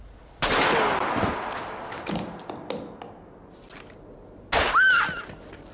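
A loud crash about half a second in, fading over about a second, followed by a few lighter knocks. Near the end comes a short high squeal that rises and falls.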